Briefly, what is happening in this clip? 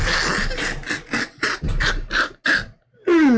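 A man laughing hard in quick, breathless gasping bursts, ending in a high squeal that slides down in pitch.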